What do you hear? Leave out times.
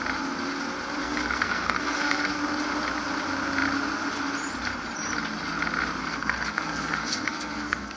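BMW E36 328i's 2.8-litre straight-six engine heard from inside the stripped race cabin, running hard under load with its pitch rising and falling as the car is driven through the course.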